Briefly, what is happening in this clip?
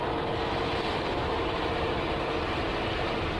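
A motorboat's engine droning over a steady wash of wind and water noise.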